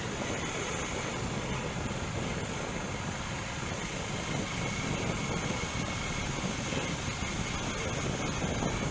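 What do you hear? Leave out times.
Motorcycle running as it is ridden along a road, with wind rushing over the microphone.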